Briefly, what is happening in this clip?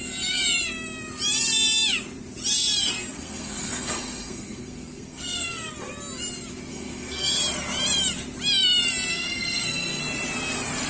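Several kittens meowing: a string of high calls that rise and fall in pitch, some overlapping, over a low steady hum.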